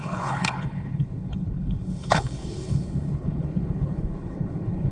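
Car engine and road noise: a steady low rumble that grows louder in the first second, with two short sharp clicks.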